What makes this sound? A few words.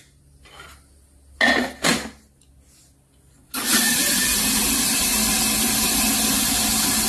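jewelry tumbler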